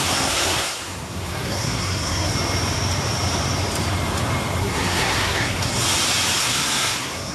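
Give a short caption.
Industrial thermoforming machine running through its cycle.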